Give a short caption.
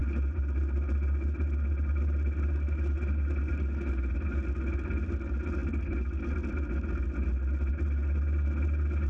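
Polaris RZR 800 side-by-side's twin-cylinder engine running steadily under way: a loud, even, low drone that barely changes in pitch.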